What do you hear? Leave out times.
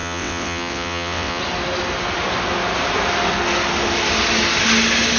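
JNR 189-series electric train passing close by the platform. Its wheels clack over the rail joints under a steady rumble.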